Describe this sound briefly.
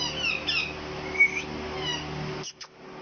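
Caged pet parrots calling.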